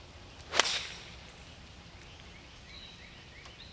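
A 9-iron striking a golf ball: one sharp crack about a second in.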